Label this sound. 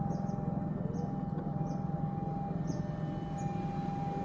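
level crossing alarm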